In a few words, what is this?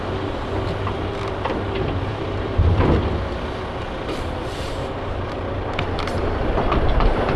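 excavator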